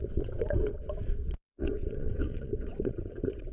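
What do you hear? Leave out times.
Water gurgling and sloshing over a steady low hum.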